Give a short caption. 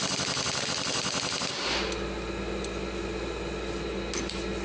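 Repeated sharp metal-on-metal blows on a steel flywheel puller, working to free a stuck flywheel. The blows come in runs.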